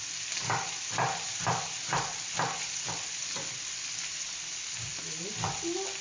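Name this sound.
knife chopping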